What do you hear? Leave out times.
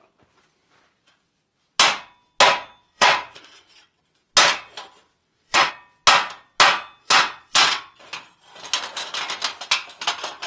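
Hand hammer striking steel rivets through a rivet set, peening the heads over to join the plates and bars of a forged steel wine rack. About two dozen sharp metallic strikes come in irregular groups with pauses between them.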